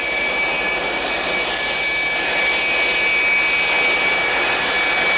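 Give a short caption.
Saab 37 Viggen jet fighter taxiing toward the listener, its Volvo RM8 turbofan giving a steady high whine over a rushing noise that slowly grows louder as the aircraft approaches.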